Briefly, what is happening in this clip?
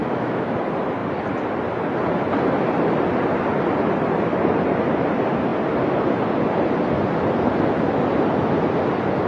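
Ocean surf washing onto a sandy beach: a steady rushing noise that slowly swells and eases.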